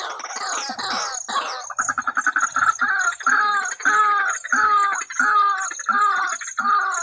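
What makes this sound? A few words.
waterhen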